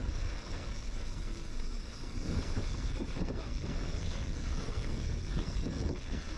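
Mountain bike descending a dirt trail at speed: a steady rush of wind on the microphone over the rolling of knobby tyres on packed dirt, with the bike rattling and clicking over small bumps.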